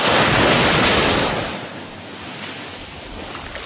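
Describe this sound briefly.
Sea waves: a steady wash of surf.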